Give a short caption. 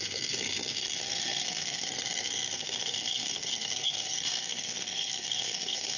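Refrigerator compressor running steadily with a high hiss, pushing pressure into the line to flush oil through a blocked capillary tube; the gauge pressure climbing toward 450 is what tells the technician the capillary is choked.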